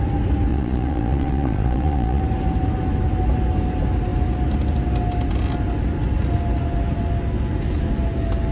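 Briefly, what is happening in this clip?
Inside a jet airliner's cabin as it rolls along the ground after landing: a loud steady rumble of the engines and wheels, with a thin whine slowly falling in pitch as the aircraft slows.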